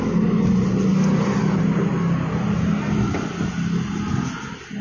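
Steady hum of a motor engine, fading away near the end.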